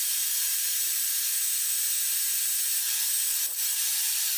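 Wooden tailstock block sliding along a wooden lathe base: a steady, even rubbing hiss, with a light knock a little before the end.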